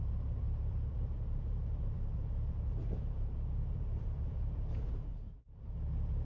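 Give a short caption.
Peterbilt 379's diesel engine running with a deep, steady rumble, heard from inside the cab as the truck rolls slowly.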